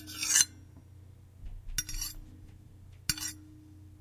Fork Knife on plate Scuffs and scrapes close to mic
Sounds of scuffing and scraping from a fork and knife on an empty plate recorded close to a mic.